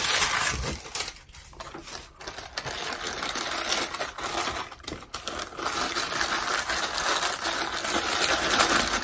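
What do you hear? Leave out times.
Thin plastic wrapper sheets and a clear plastic bag crinkling and rustling as hands unwrap a pair of goalkeeper gloves, in uneven stretches with a few short pauses.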